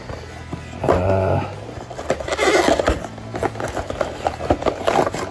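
A small cardboard box being handled: knocks and scrapes, rustling as its end flap is opened, and a plastic tray sliding out of the sleeve.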